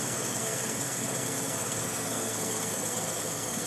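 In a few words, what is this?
lathe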